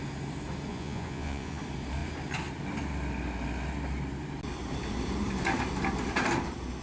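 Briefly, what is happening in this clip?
Volvo crawler excavator's diesel engine running steadily under hydraulic load while its rotating stone grab handles boulders.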